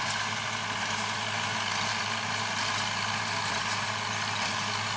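Farm tractor's diesel engine running at a steady, constant speed: an even low hum over mechanical noise, with a few faint ticks.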